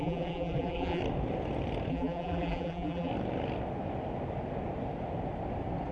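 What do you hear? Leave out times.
Steady low rumble of heavy machinery.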